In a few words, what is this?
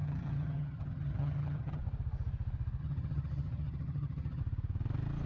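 UTV engine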